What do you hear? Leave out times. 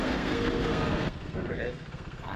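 A KTM RC sport bike's single-cylinder engine.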